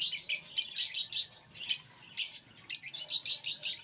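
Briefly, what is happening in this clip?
Caged lovebirds chirping.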